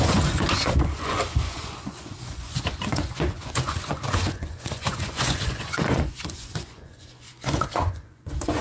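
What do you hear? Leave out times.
Fireworks being rummaged through in a cardboard box: cardboard tubes and plastic-wrapped cakes knocking and sliding against each other and the box.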